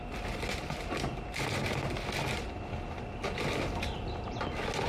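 Hand tools clicking and rattling against metal in irregular bursts, with a denser clatter about two seconds in and a sharp click near the end.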